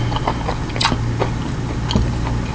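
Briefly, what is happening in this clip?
Close-miked ASMR chewing of roast lamb and kabsa rice, with many short wet mouth clicks and smacks scattered throughout, over a steady low hum.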